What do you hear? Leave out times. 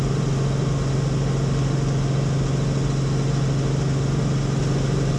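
Helicopter in flight heard from inside the cabin: a loud, steady engine and rotor hum with a strong low drone that does not change.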